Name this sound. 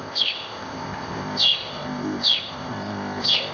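bird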